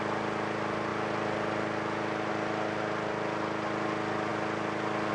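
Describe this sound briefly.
Engine-driven inflator fan running steadily, blowing cold air into a hot air balloon envelope during cold inflation.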